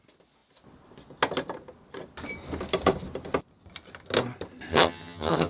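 Hand pop-rivet gun being squeezed to set a rivet through a licence plate into its plastic holder, each squeeze a short, sharp clack, several in a row about every half second to a second.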